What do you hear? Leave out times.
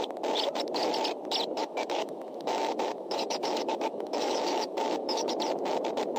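Steady static-like hiss with frequent brief crackling dropouts, the live audio feed of an eagle nest camera.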